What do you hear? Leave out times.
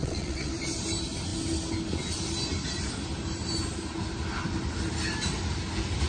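Freight cars of a CSX train rolling past at close range.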